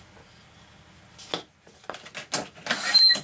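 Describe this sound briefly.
Sliding-blade paper trimmer cutting heavy cardstock.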